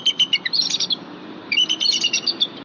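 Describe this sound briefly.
Adult bald eagle calling.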